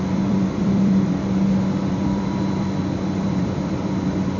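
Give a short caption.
Cab noise of a Zürich S-Bahn electric commuter train.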